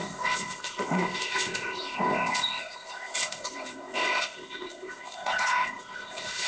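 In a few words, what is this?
cooking pot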